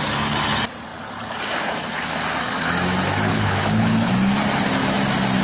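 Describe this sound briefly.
Off-road 4x4 engines working through deep mud.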